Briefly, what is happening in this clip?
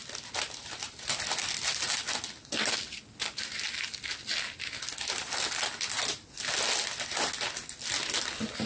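Plastic packaging crinkling and rustling in irregular crackles as the small bags of diamond-painting drills are handled and packed back into the kit.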